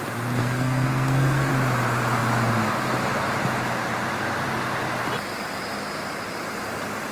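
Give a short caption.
Cars and trucks driving through deep standing floodwater, engines running under the rushing hiss and splash of spray thrown up by their tyres.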